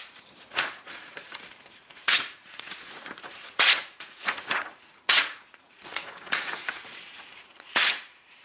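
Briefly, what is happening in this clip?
SOG Vulcan Tanto folding knife slicing through a sheet of brown paper: an irregular string of crisp snaps and short slicing swishes, a couple of dozen in all.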